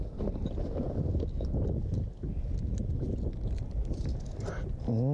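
Wind buffeting the microphone as a steady low rumble, with scattered light knocks and clicks from handling. A person's voice cuts in briefly near the end.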